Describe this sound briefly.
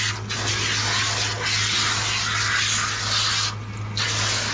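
Handheld shower sprayer hissing as water is sprayed onto a wet dog's coat in a grooming tub, over a steady low hum.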